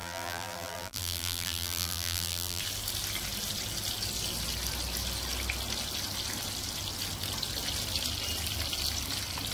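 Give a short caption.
Hot oil sizzling around a whole large fish frying on a big flat iron pan.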